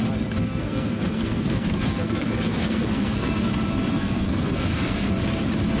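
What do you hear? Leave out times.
Dog sled running over packed snow behind its dog team: a steady rumble and rattle from the runners and frame.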